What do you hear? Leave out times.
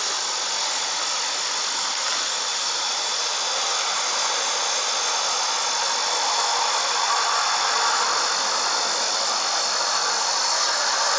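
Steady city ambience.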